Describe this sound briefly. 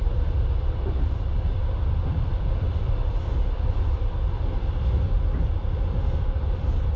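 Passenger train running at speed, heard from inside the carriage: a steady, heavy rumble of the wheels on the track, with a faint steady hum above it.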